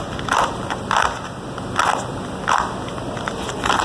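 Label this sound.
Rubik's cube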